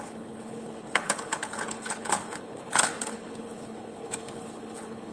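Small metallic clicks and ticks of a screwdriver working the motherboard screws in a Dell Optiplex 755's steel chassis. There is a quick run of clicks about half a second in, the loudest near the middle, then a few scattered ticks.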